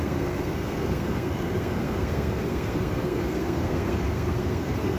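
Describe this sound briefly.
Heavy floodwater rushing down a dam spillway with all its crest gates open and crashing into the river below: a loud, steady rush of water.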